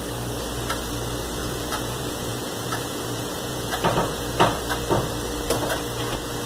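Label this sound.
ticking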